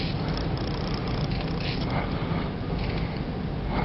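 Aerosol can of Break Free CLP spraying through its straw nozzle in several short hissing bursts onto an AR-15 charging handle, over a steady low rumble.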